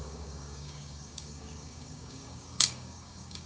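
Garden scissors snipping a kale stalk to cut off its roots: one sharp snip nearly three seconds in, with a few fainter clicks before and after.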